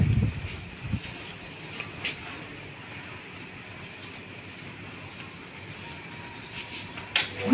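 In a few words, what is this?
running tap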